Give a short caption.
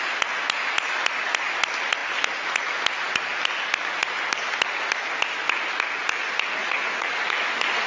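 A large hall audience applauding steadily.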